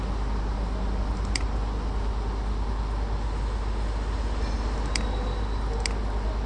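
Computer mouse clicking three times, short sharp clicks with the last two close together, over a steady low hum and background rumble.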